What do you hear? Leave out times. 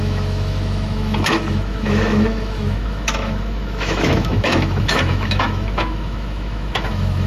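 CAT 305E2 mini excavator's diesel engine running steadily while the boom, stick and bucket are worked, with several sharp clanks.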